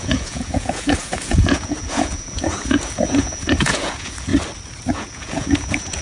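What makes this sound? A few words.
pig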